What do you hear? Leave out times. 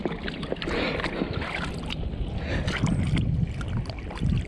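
Small waves lapping and slapping against an inflatable float tube, with a low wind rumble on the microphone.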